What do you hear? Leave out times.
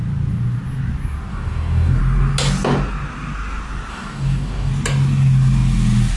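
Schmidt manual press being worked by hand: a few sharp metallic clicks and knocks from the ram, tooling and workpiece.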